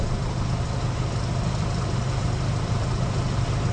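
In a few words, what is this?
car engine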